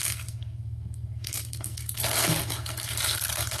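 Thin plastic packaging crinkling in the hand: a cellophane-wrapped stack of trading cards and a clear plastic bag of dice. There is a brief crackle at the start, a short lull, then about two seconds of steady crinkling from about one and a half seconds in. A steady low hum runs underneath.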